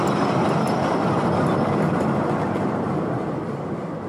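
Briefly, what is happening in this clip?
A 10¼-inch gauge 4-8-4 miniature steam locomotive hauling a short set of passenger coaches approaches, passes close by and draws away.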